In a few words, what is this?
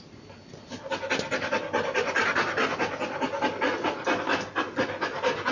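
dog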